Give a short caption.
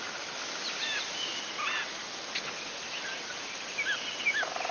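Wild turkey gobblers in strut.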